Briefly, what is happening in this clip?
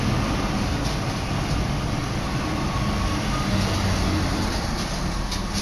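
Sapporo streetcar running between stops, heard from inside the car: a steady rumble and hiss of wheels and motor that slowly eases off.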